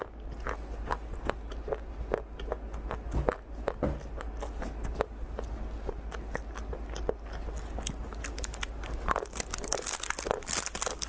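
Close-miked crunchy bites and chewing of a chocolate-covered wafer bar, with many sharp crisp cracks. Near the end, foil candy-bar wrappers crinkle.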